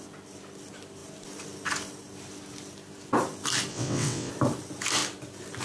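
Dough being kneaded by hand in a glass bowl, with a plastic glove on the kneading hand: a handful of short, soft squashing and rustling strokes, mostly in the second half, over a faint steady hum.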